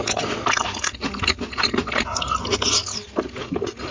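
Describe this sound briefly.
Close-miked crunching bites and chewing of crispy sauced fried chicken.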